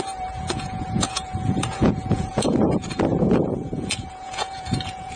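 Prospecting pick striking and scraping into hard, stony red dirt, about two sharp blows a second, while digging out a metal-detector target. A steady high tone runs underneath.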